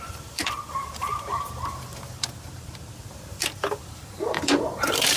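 Side cutters snipping through car wiring-harness ground wires: single sharp snips about a second, three and a half and four and a half seconds in. Near the end the loose wires and connectors rustle and clatter as the harness is handled.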